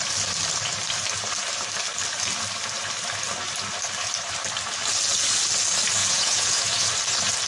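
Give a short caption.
Banana flower and chana dal vada deep-frying in hot oil: a steady sizzle with fine crackling.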